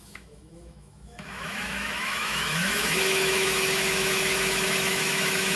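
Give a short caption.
Traxxas TRX-4's Titan 550 brushed motor driving the freshly greased transmission and portal axles with the wheels off the ground: a test run after portal-axle maintenance.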